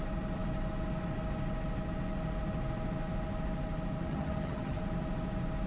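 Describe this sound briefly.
Helicopter in flight heard from inside the cabin: a steady heavy rumble and rush of rotor and engine with a constant high whine over it.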